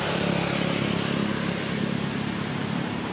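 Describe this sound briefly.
A motor vehicle passing.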